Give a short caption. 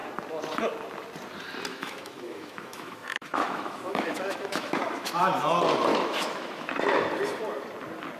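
Tennis balls being struck by rackets and bouncing on an indoor hard court: a string of sharp, irregular hits and bounces echoing in a large hall.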